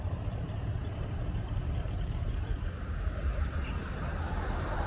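Classic American cars driving slowly past, a steady low engine rumble.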